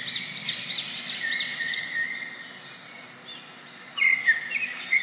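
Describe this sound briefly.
Wild birds singing.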